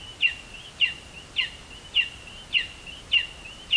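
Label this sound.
eagle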